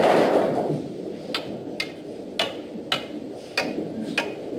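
Six sharp clicks about half a second apart, after a short rush of noise that dies away in the first second.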